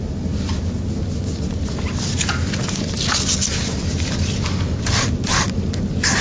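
Pen scratching on notebook paper in short strokes, in a few brief groups, over a low steady room hum.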